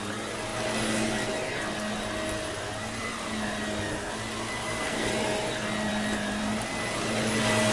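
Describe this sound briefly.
Vacuum cleaner running steadily: a motor whine on a few fixed pitches over a rushing hiss, with scattered crackles and clicks.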